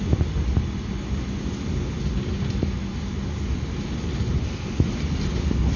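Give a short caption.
Passenger train running on the rails: a steady low rumble with a few sharp clicks.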